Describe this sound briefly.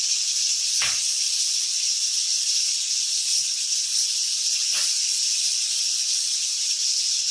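Steady high hiss throughout, with a handful of light clicks and knocks from work with kitchenware.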